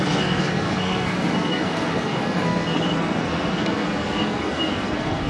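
Street traffic noise with a vehicle engine humming steadily and a high beeping repeated about twice a second.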